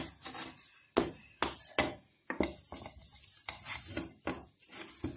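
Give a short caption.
Wooden spoon stirring and mashing thick carrot fufu dough in an enamel saucepan, in irregular scrapes and knocks against the pot.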